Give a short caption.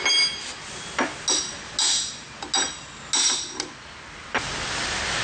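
Hammer blows on a steel suspension control arm, a run of sharp metallic clanks that ring after each strike, working on its bushings.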